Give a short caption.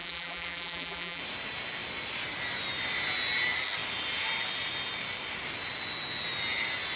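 Electric angle grinder running at speed, its disc cutting through the aluminium fins and tubing of a cooling coil: a continuous, high-pitched grinding whine whose pitch shifts slightly as the disc bites in.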